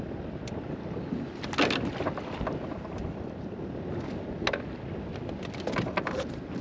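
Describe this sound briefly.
Wind buffeting the microphone over water slapping the hull of a small boat lying in a light chop, with no motor running. A few sharp knocks and clicks sound through it.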